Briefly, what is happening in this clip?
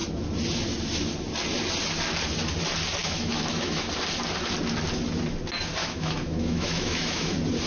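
Thin plastic grocery bags rustling and crinkling as produce is pulled out and handled.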